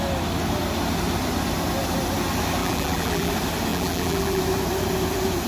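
Combine harvester running while stationary, its diesel engine and threshing machinery giving a steady, loud mechanical drone as it unloads straw and chaff.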